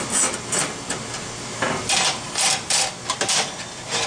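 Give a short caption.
Thin steel grill panels being stacked into a stainless steel pan.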